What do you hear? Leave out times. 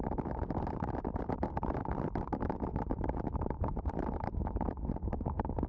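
Wind buffeting a bike-mounted camera's microphone with mountain-bike tyres rumbling on a dirt road at about 25 km/h: a steady, dull rush with frequent small jolts from the rough surface.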